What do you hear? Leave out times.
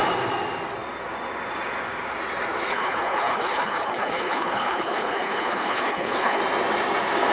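Jet airliners on final approach passing low overhead one after another.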